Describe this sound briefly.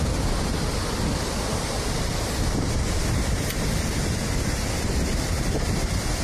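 Bharachukki Falls in full flood: a loud, steady rush of heavy falling water, with wind on the microphone.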